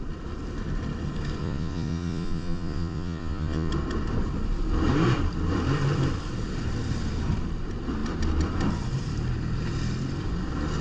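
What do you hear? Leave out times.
Jet ski engine running at low speed.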